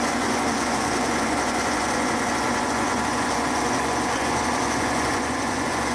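Steady running noise of an old railcar heard from inside its cab while it travels along the line: a constant engine drone mixed with wheel and rail noise.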